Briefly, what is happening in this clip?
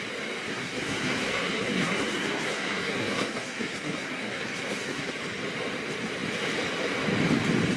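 Train of bogie tank wagons rolling past on the rails.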